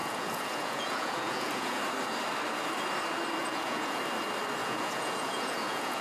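A large flock of starlings in flight: a steady rushing hiss with faint high calls scattered through it.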